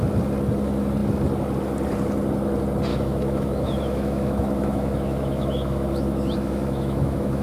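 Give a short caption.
Steady low drone of marine diesel engines, even in pitch and level throughout, with a few faint high chirps over it.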